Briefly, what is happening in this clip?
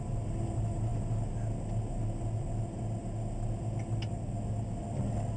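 Cat motor grader's diesel engine running steadily, heard from inside the cab as a low drone.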